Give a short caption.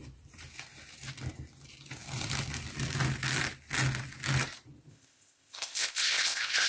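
Green masking tape being peeled off watercolour paper, a rasping rip in several pulls.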